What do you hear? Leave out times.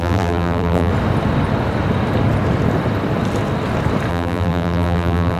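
Steady city street traffic noise, with a transit bus pulling up and standing close by, its diesel engine running.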